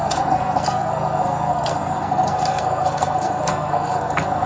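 Steady background hum with irregular short sharp clicks or scrapes, a few a second.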